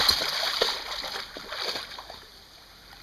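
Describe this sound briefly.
Flat-coated retriever wading and splashing through shallow lake water.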